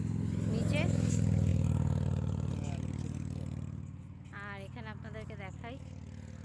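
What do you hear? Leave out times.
A motor vehicle passing close by.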